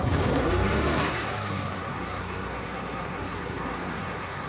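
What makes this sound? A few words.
generator engine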